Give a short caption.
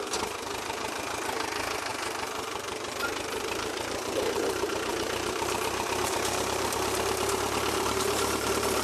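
Valmet 86 ID tractor's diesel engine running steadily with a knocking clatter while the tractor pushes through brush with its front blade.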